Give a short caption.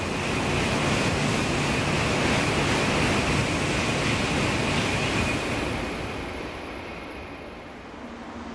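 Shinkansen bullet trains running through a station without stopping.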